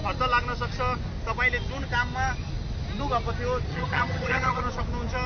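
A man's voice speaking continuously through a handheld megaphone, over a steady low rumble of street traffic.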